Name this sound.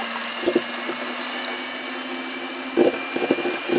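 hand mixer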